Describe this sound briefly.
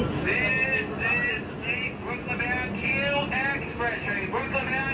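Budd R32 subway car running, a steady rumble of wheels and motors heard from inside the car.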